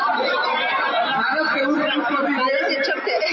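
Chatter: several people talking over one another at once, with no single clear voice.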